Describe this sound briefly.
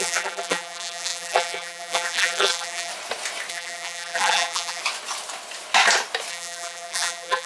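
A basting brush tapping and scraping against a small china bowl and plate: a dozen or so sharp, irregular clinks.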